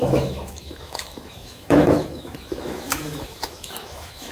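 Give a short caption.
Eating by hand from steel plates: faint clicks and rustles of fingers working rice.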